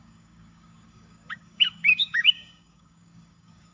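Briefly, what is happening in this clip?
Bulbul calls.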